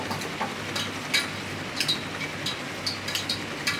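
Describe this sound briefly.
Sloppy joe ground beef sizzling steadily in a skillet on a gas burner, with scattered clicks and scrapes of a spoon stirring it.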